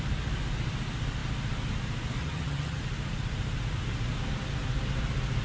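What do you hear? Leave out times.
Steady low hum with an even hiss of background noise, unchanging throughout.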